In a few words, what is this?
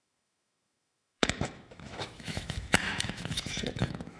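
microphone handling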